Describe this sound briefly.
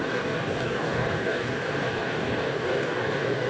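Steady roar of a commercial gas wok burner under a wok of jjamppong broth boiling hard with vegetables.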